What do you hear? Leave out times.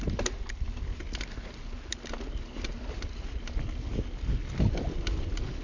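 Mountain bike riding fast down a dirt singletrack.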